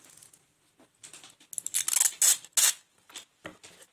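Clear plastic tape being handled by hand: a run of short, sharp crinkling rasps, with the three loudest close together about two to three seconds in and a couple of smaller ones after.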